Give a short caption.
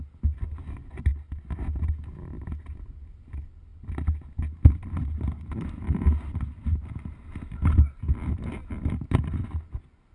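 Wind buffeting and rubbing on a helmet-mounted camera's microphone, a low irregular rumble with scattered knocks as the helmet moves.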